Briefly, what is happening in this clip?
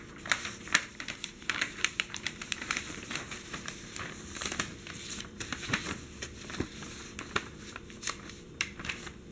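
Newsprint pages of a USA Today newspaper being handled and turned by hand: crinkling, rustling paper with sharp crackles.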